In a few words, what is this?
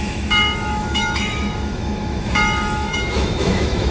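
steam locomotive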